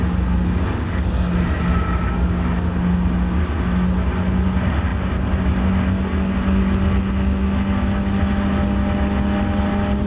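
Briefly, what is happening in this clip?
First-generation Mazda MX-5 race car's four-cylinder engine running hard at high, nearly steady revs, heard on board with heavy wind and road rumble.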